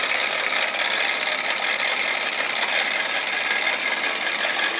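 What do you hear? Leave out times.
Hot-air model Stirling engine running steadily, belt-driving a tin-toy carousel: a fast, even mechanical clatter and ticking from the engine's moving parts and the spinning tin ride.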